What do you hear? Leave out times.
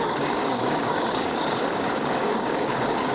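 A steady, even rushing noise with no rhythm, tone or speech: a continuous masking background track.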